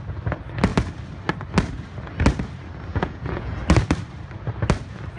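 Fireworks display: about a dozen sharp bangs at irregular intervals, several in quick pairs, over a low background rumble.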